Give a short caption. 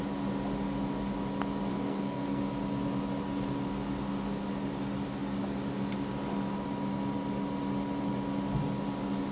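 Steady low hum with a faint high whine over it, like a fan or electrical hum.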